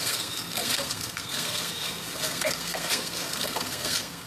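Fried green banana chips being tossed with chopsticks in a nonstick frying pan of hot sugar syrup and sesame seeds. There is a soft steady sizzle, with scattered clicks and scrapes of the chopsticks against the pan and the chips.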